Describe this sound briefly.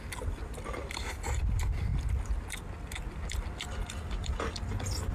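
Close-up eating sounds of a man sucking and chewing shellfish meat: irregular wet clicks and smacks of lips and teeth.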